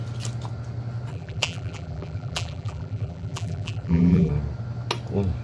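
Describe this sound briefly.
Close-miked eating sounds: sharp, wet lip smacks and mouth clicks while chewing chicken wings.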